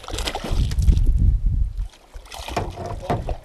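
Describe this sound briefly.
A hooked smallmouth bass thrashing and splashing at the surface beside an aluminium boat as it is scooped into a landing net.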